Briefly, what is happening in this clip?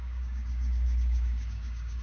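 Graphite pencil hatching on drawing paper.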